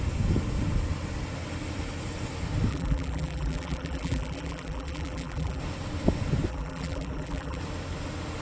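JCB 540-170 telescopic handler's diesel engine running steadily at low revs, with a few soft knocks about six seconds in.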